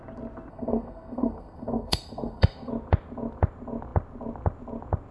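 Clock ticking steadily, about two ticks a second, with one much sharper click about two seconds in. A soft pulsing tone keeps pace beneath the ticks.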